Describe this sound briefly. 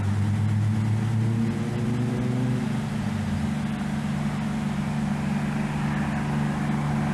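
A single-engine propeller plane at full power on its takeoff run and climb-out, growing louder as it comes toward the listener.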